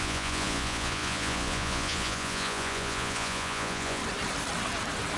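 Steady drone of a sightseeing boat's engine, with wind and water noise from the open deck. About two seconds in, the sound changes abruptly: a little quieter, with less low rumble and the engine's hum sitting higher.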